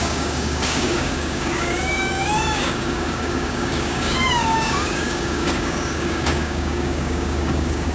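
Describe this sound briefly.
Volkswagen 17.230 OD city bus engine running with a steady low drone.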